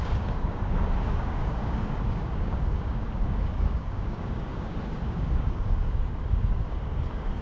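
City street ambience: a steady low rumble of traffic with wind buffeting the microphone.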